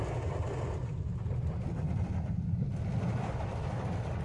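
Inside a car's cabin while driving through heavy rain: a steady low road and engine rumble with an even hiss of rain and tyre spray over it.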